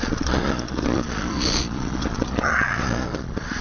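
Two-stroke dirt bike engine running at low revs with an uneven beat while the bike rolls down a steep grassy slope on the brakes, with a brief hiss about halfway through.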